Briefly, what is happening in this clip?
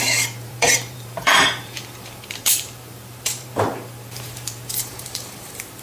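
Metal garlic press clicking and clacking as garlic cloves are loaded and crushed.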